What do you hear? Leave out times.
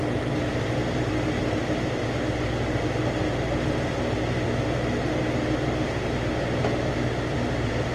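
Metal lathe running steadily while turning a Delrin rod down to bushing size.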